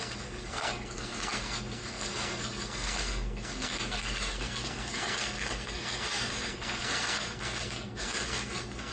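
Clear plastic packaging crinkling and rustling as a kitchen utensil is unwrapped by hand, with a sharp click about half a second in.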